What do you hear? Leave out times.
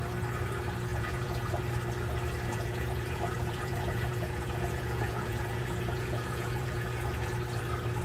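Aquarium filter running: steady trickling water over a constant low electric hum.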